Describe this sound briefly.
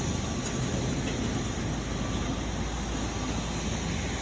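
Heavy tanker trucks driving on a road.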